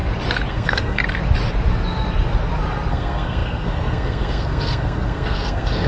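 A few short hisses of an aerosol spray-paint can, over faint distant karaoke singing with a wavering pitch.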